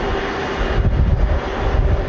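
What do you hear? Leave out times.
Boeing 737 twin jet engines running through landing and rollout: continuous jet noise with a steady whine.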